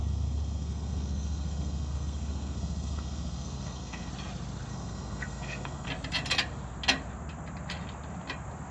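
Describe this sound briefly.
Small metal parts of a solar panel's mounting bracket clicking and rattling as they are handled and fitted together.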